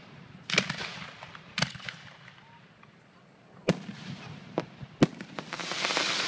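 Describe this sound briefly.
Aerial firework shells bursting close overhead.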